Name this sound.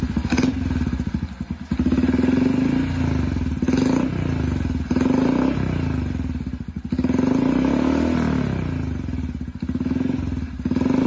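motorcycle exhaust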